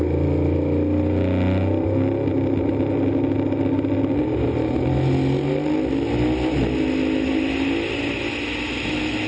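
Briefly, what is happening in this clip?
Drag race car's engine running throughout, heard from the hood.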